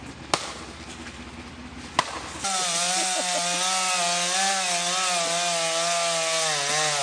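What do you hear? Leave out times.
A chainsaw cutting through an ice-coated fallen tree branch. After a quieter stretch with a few knocks.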